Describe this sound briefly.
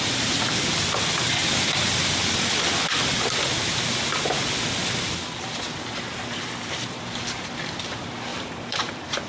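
Scattered clicks and knocks of hard plastic parts being handled as a Poulan Pro PPB100 gas trimmer's fuel tank is worked loose from the engine and carburetor, over a faint steady hiss.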